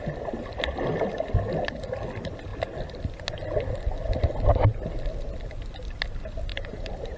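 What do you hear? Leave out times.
Underwater sound picked up by a snorkeler's camera.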